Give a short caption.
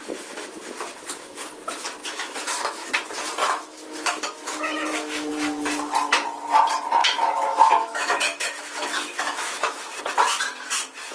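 A steel trowel scraping and tapping over and over on wet cement mortar as a floor screed is levelled and smoothed.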